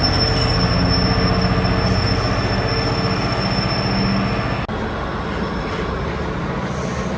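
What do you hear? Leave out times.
Class 66 diesel freight locomotive running past at working power, its two-stroke V12 diesel engine giving a steady low note.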